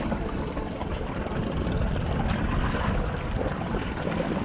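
Steady wind buffeting the microphone over water slapping and sloshing against a small boat's hull at sea.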